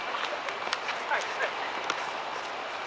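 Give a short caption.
Futsal play on an outdoor artificial-turf court: a steady background hiss broken by scattered sharp ball kicks and footfalls, with faint distant shouts from players.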